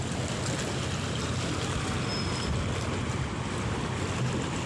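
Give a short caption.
Calm sea washing gently against a rocky shore, heard as a steady hiss of water with some wind noise.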